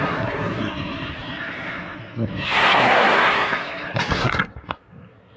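Small waves lapping and washing onto the sand at the water's edge, with wind on the microphone; one louder wash about two and a half seconds in, followed by a few sharp crackles.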